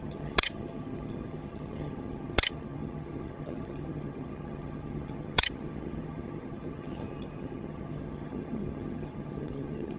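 Four single computer mouse clicks, irregularly spaced, over a steady background hiss.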